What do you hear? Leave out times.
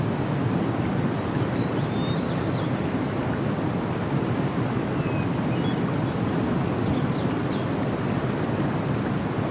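Field recording of a river: a steady, even rush of flowing water picked up by a microphone out on the water, with a few faint, short bird chirps scattered through.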